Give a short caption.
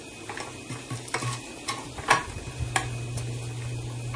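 Irregular clicks, clinks and knocks of a plastic trunk assembly being handled and seated in a die-cast metal rear body section of a 1:8 scale model car.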